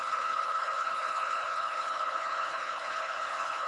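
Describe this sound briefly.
Model train running along the track.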